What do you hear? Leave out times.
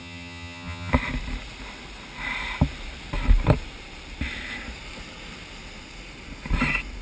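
Seawater sloshing and splashing around a camera at a lava ocean entry, with several heavy irregular thuds.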